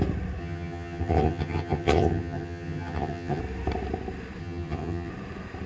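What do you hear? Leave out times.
Wind buffeting the action camera's microphone in flight under a tandem paraglider: a loud, steady low rumble broken by several sharp knocks from the camera mount.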